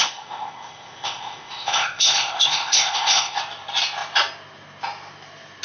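Small metal clicks and scrapes of screws and a screwdriver against the steel leg of an electric grill stand as screws are set in by hand. The clicks are irregular, thickest from about one and a half to four seconds in.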